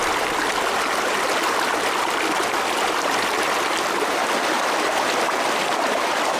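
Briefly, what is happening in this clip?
Steady rush of running water, even and unbroken, with faint ticks here and there.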